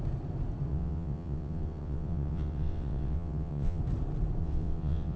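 Steady low rumble of a car's engine and tyres heard inside the moving car's cabin, with a few faint ticks.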